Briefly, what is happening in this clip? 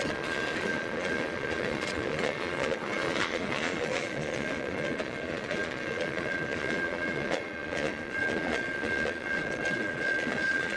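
Freight train of tank cars rolling past, wheels clattering over the rail joints.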